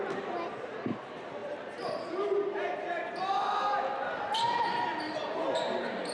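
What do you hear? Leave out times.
Basketball game sounds in an echoing gym: spectators' voices and shouts, a ball bouncing on the hardwood, and short shoe squeaks.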